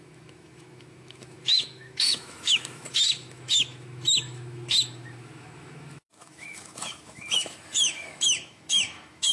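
Newly hatching duckling peeping: a run of seven high, downward-sliding peeps about two a second, then after a short break a second, softer run of peeps at the same pace.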